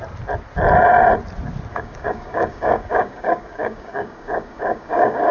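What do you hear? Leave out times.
Fiordland wapiti bull calling.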